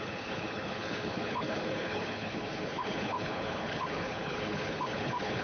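Freight train of refrigerated boxcars rolling past, a steady rumble of steel wheels on rail with a few sharp clicks in the second half.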